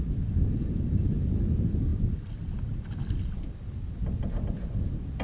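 Wind rumbling on the microphone, with a few faint clicks and taps about two to four seconds in.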